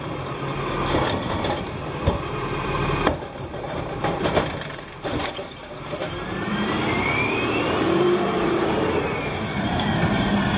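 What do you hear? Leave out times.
Autocar ACX automated side-loader garbage truck working its route: the engine revs up and falls back as the hydraulic arm lifts and dumps carts.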